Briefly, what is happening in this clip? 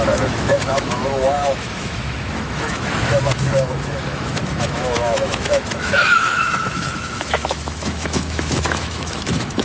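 Footsteps hurrying on pavement with clothing and gear rustling, as officers close in on foot.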